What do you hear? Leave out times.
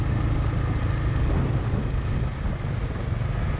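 Steady low rumble of a vehicle travelling on a wet road, mixed with wind on the microphone.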